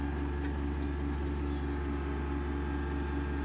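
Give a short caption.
Kubota compact tractor's diesel engine running at a steady speed.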